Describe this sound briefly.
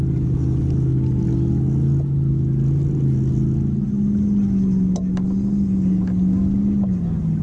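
Motorboat engine running.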